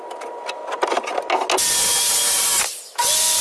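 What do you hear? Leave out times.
Wood-framing work: scattered knocks and taps on lumber.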